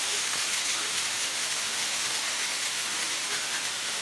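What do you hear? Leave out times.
Hail and rain pelting a wooden deck, patio furniture and gravel in a dense, steady hiss of countless small impacts.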